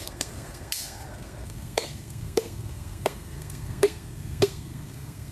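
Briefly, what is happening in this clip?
Machete blade chopping at a coconut.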